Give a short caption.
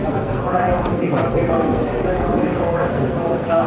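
Horses' hooves clip-clopping at a walk on the paddock surface, under people talking.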